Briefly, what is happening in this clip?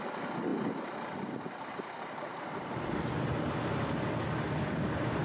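Caterpillar 140G motor grader's diesel engine working under load, its loudness swelling and sagging, as the grader's wheels spin in soft sand and it cannot move.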